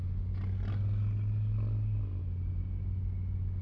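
Turbocharged LS V8 pulling from a standstill at about 2,000 RPM through a Hooker Aerochamber muffler, heard from inside the cabin as a steady deep drone. A faint high whistle rides above it from about a second in: the turbo spooling.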